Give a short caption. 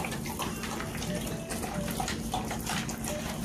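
A Rottweiler–Presa Canario cross dog eating dry kibble from a stainless steel bowl: quick, irregular crunching and clicks of kibble against the metal.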